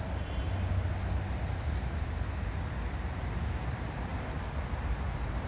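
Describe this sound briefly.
Street traffic rumbling steadily.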